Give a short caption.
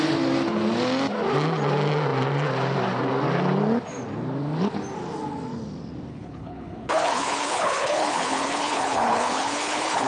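Hyundai Genesis Coupe's twin-turbocharged 3.8-litre V6 drift car revving up and down hard while drifting, over the hiss and squeal of the rear tyres sliding and spinning. The sound jumps abruptly several times between shots.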